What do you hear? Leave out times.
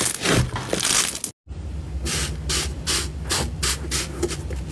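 Hands squeezing and kneading a thick purple slime, giving a dense, fast run of crackling pops and squishes.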